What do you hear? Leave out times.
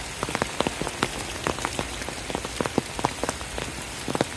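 Steady rain falling, with many sharp hits of individual drops.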